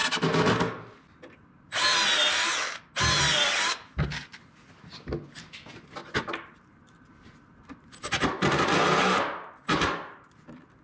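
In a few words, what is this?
power drill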